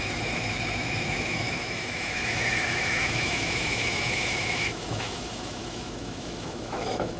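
Water heating in a stone-coated frying pan on a glass hob: a steady hiss with a high whine that cuts off abruptly about halfway through. Near the end comes a short scrape and a sharp click as the pan is lifted off the hob.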